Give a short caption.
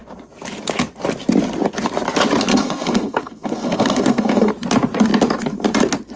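Tangled electrical cords and AV cables being pulled and rummaged through in a plastic tote: an irregular rustle full of sharp clicks as plugs and cable loops knock together and against the bin.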